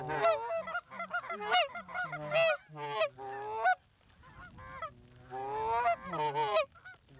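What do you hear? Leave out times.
Goose calls imitating Canada geese: loud, close honks and clucks in quick runs with short gaps, calling to flocks working toward the decoys.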